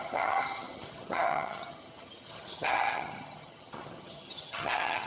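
A dog barking: five short single barks, irregularly spaced.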